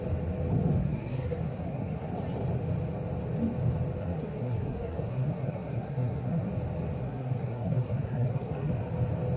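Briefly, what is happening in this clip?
MRT Putrajaya Line train running along an elevated viaduct, heard from inside the car.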